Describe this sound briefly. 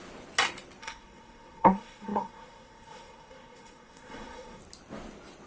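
Plates clinking and knocking as food is tipped from a small plate onto a larger one: a couple of sharp clinks.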